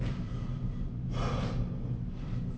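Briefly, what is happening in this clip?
A man breathing hard and winded from high-intensity interval exercise.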